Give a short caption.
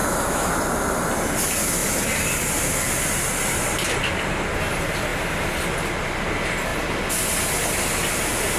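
Steady running noise inside a moving vehicle.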